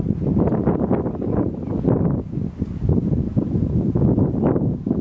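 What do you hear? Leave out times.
Wind buffeting the microphone: a gusting low rumble that swells and drops irregularly.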